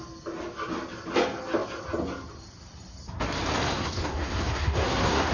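Plastic bag crinkling and rustling as it is pulled and handled around a crated engine, starting about halfway in.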